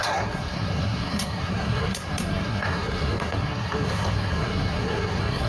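Potato chunks pushed off a cutting board into a pot of simmering stew with a wooden spoon: scattered sharp clicks and knocks of spoon, board and potatoes against the pot, about seven in all, over a steady low hum.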